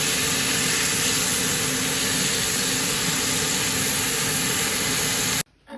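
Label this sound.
grill pan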